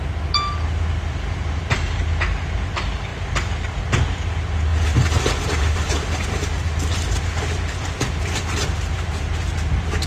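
Radio-controlled scale model trucks working outdoors: a steady low motor hum with irregular clicks and rattles, thicker in the second half.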